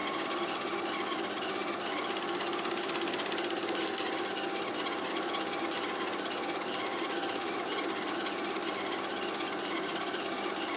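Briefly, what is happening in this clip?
Film projector running: a steady fast clatter from the film-advance mechanism over a constant motor hum.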